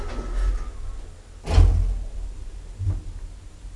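Automatic sliding doors of a modernised ManKan Hiss elevator closing, shutting with a sharp thud a little under two seconds in, followed by a smaller click about a second later.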